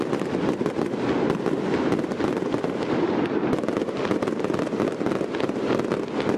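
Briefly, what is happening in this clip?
Aerial fireworks display.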